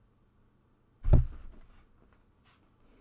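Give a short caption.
Knocks and clicks from a computer desk near the microphone.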